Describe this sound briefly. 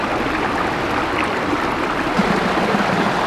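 Steady rushing of a rocky stream together with the open flame of a small wood gas stove, with a few sharp crackles from the fire.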